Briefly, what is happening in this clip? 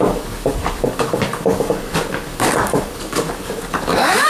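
Zipper on a canvas drone carry bag being pulled open in short runs, with rustling and handling of the fabric.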